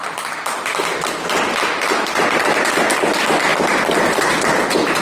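Small audience applauding, the separate claps distinct, thinning out near the end.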